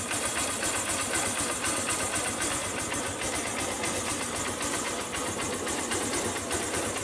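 Motorcycle engine running steadily, with no revving up or down.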